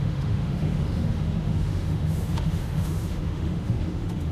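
Steady low rumble of a car driving on a wet road, heard from inside the cabin, with a couple of brief hisses of tyre spray about halfway through.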